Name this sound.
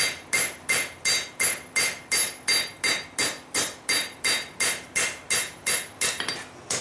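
hammer on anvil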